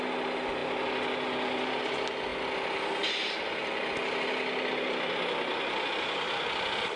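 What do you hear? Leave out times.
Radio-controlled model truck running: a steady mechanical drone.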